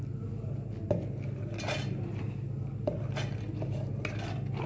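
Soaked green gram being tipped from a steel bowl into a stainless steel mixer-grinder jar: wet beans sliding in, with about six light clinks and taps of steel against steel scattered through the pour.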